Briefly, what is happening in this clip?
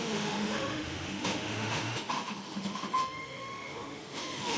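Panasonic electric juicer's motor running under load as beetroot pieces are pushed down the feed chute into the spinning grater. Its pitch sags and picks up again several times as the pieces bite, with a few sharp knocks from the pieces and the pusher.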